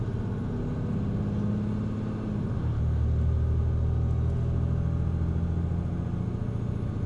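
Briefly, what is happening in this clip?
Mercedes-Benz Citaro C2 G hybrid bus's diesel engine pulling hard under acceleration, heard from inside the rear of the bus.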